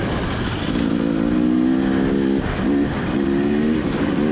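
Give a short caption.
Enduro dirt bike engine being ridden hard, revving up and easing off again and again, its pitch climbing in repeated runs as it accelerates and dropping back between them.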